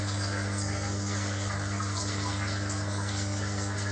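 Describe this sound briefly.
A fish tank's aeration and filtration running: a steady low hum with bubbling, trickling water.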